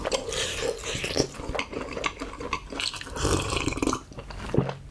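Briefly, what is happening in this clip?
Close-miked person chewing spicy sauce-coated fried chicken.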